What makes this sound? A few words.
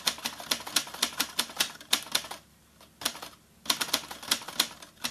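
typewriter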